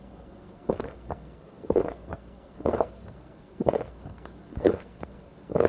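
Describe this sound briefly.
Carbonated grape soda poured from a can into a glass mug, fizzing, its tone rising steadily as the mug fills until the pour stops abruptly.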